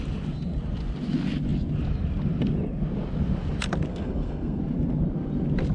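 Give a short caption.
Wind on the microphone and choppy water lapping against a plastic kayak hull, a steady low rush with scattered small knocks.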